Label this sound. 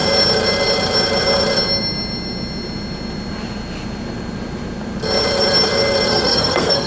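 telephone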